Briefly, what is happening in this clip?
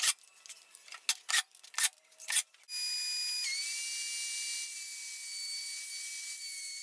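Power tools at work.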